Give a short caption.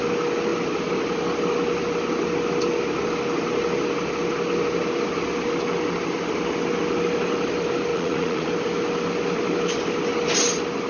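City transit buses running and idling in a bus terminal.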